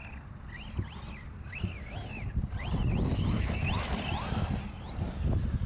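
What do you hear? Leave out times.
Reely Raptor 6S RC truck's brushless electric motor whining, its pitch rising and falling sharply with each blip of the throttle, over a steady low rumble.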